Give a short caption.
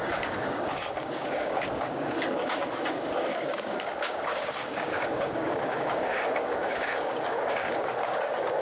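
Skateboard wheels rolling steadily over a concrete sidewalk, close up, with sharp clacks as the wheels cross the joints in the pavement.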